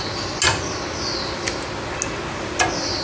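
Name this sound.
spoon and pan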